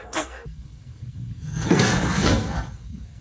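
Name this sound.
kitten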